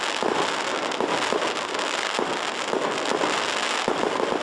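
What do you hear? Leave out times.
Fireworks display.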